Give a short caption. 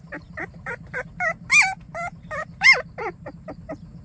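A litter of young white baekgu puppies crying.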